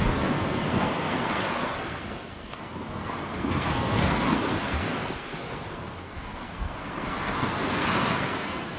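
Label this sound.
ocean waves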